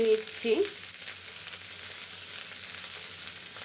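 Grated bottle gourd sizzling as it fries in a nonstick pan, stirred and scraped with a spatula; after a short spoken word in the first second the frying sizzle runs steadily.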